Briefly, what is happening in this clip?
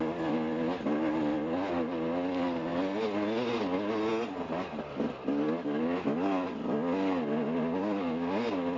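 Dirt bike engine being ridden over rough bush ground, its revs rising and falling constantly with the throttle.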